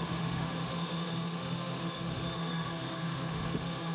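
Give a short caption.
CarbonCore Y6 multirotor's six brushless motors and propellers droning steadily, picked up through the frame by a hard-mounted GoPro. The pitch shifts a little now and then as the throttle changes.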